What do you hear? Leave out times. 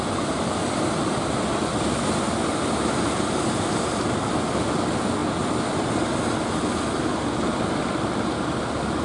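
Steady drone of motor fishing boats' engines mixed with the continuous wash of surf and wind.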